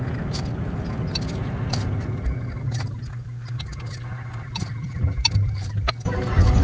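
Carving knife cutting into a thin wooden board, a scatter of faint crisp clicks and scrapes as the blade slices the outline.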